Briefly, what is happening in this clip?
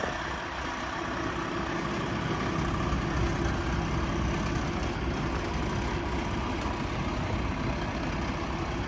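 Diesel engine of a Peterbilt 579 day cab, a PACCAR MX-13, idling steadily.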